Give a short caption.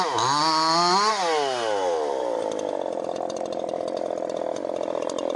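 Maruyama 5100S 50 cc two-stroke chainsaw with a modified muffler cutting through Turkey oak logs, its engine note wavering as it loads and recovers in the cut.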